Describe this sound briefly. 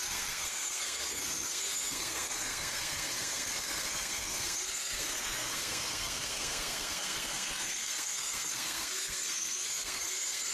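Electric chipping hammer (Stemmmaschine) running steadily, chiselling out the concrete around an old basement window frame.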